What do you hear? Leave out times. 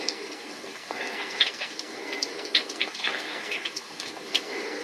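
A cat licking and lapping a creamy squeeze-up treat and gravy from a small bowl: faint, irregular wet clicks of the tongue.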